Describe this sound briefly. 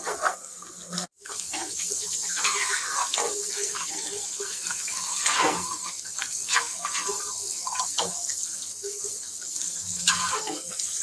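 A knife chopping fresh coriander on a plastic cutting board, a quick irregular run of sharp taps.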